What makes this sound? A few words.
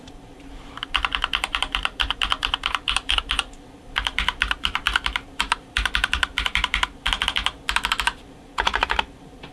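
mechanical keyboard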